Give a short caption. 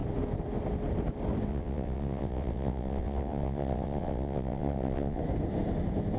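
Kawasaki ZX-6R inline-four sport bike running at road speed under heavy wind buffeting on the microphone; the engine note climbs slowly and steps to a new pitch several times as the gears change.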